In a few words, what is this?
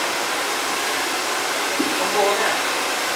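hiss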